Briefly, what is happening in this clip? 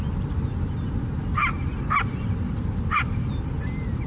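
A coyote barking over and over.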